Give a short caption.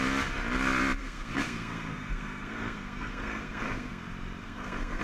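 Dirt bike engine being ridden hard, revving up and down over and over, its pitch rising and falling with the throttle.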